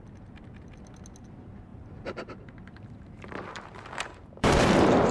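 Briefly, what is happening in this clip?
Gunfire.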